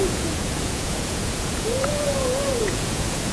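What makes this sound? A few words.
cat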